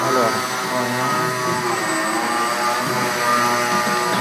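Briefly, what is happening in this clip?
Electric motor and slow-fly propeller of a small depron Yak 54 indoor RC stunt plane whining as it hovers on its prop, the pitch rising and falling with the throttle, mixed with the whine of a small RC helicopter.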